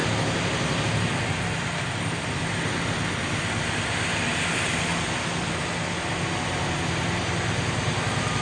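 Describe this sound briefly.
A semi truck driving at freeway speed, heard from inside the cab: a steady low engine and road drone.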